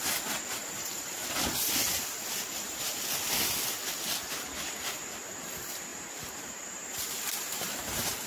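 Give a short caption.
A steady high-pitched insect trill runs under rustling and crackling of dry brush and leaves as someone pushes through undergrowth.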